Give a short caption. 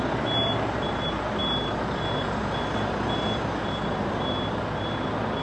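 Reversing alarm of a Renault Magnum lorry.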